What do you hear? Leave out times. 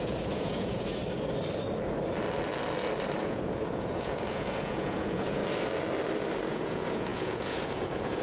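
PSLV rocket's solid-fuel first stage heard during liftoff.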